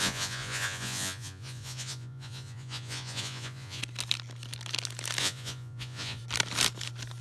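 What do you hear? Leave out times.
Plastic air-pillow packing crinkling and rustling as it is handled and shifted inside a cardboard box, in dense irregular crackles, over a steady low hum.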